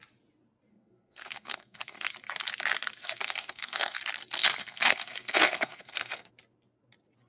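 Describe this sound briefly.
Foil trading-card pack wrapper being torn open and crinkled by hand.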